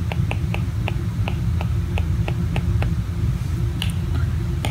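Stylus tip tapping on an iPad's glass screen: light clicks about four a second while writing, then two sharper taps near the end as the toolbar is pressed.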